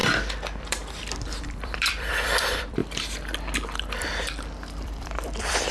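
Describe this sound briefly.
Close-up eating sounds of beef curry and rice eaten by hand: wet chewing with many short mouth clicks and smacks, and a couple of longer wet, squelchy stretches.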